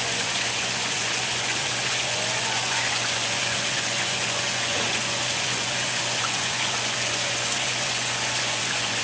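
Steady rushing noise of running water, even in level throughout, with a low hum beneath it.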